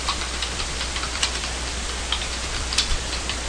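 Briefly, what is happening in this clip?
Typing on a computer keyboard: quick, irregular key clicks as a line of text is typed, over a steady low hum.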